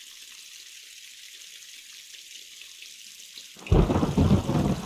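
Steady hiss of rain, with a loud rumbling thunderclap breaking in just under four seconds in and fading out after about a second and a half.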